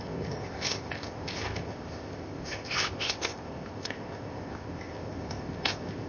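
Close-up eating sounds: chewing and biting, with a metal fork clicking and scraping against a glass plate as spaghetti is twirled.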